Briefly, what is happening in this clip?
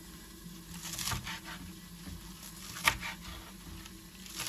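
Food sizzling in a pan, with a utensil stirring, scraping and clicking against it in short bursts. A steady low hum runs underneath.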